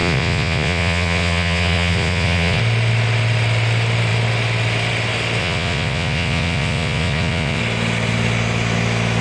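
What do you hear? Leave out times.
Ursus C-360 3P tractor's four-cylinder diesel engine running steadily at working speed while it drives a Z-178 drum mower through grass.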